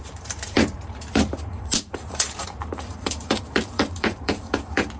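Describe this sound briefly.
Hammerstone tapping against the edge of a hornstone (chert) biface held on a leather pad.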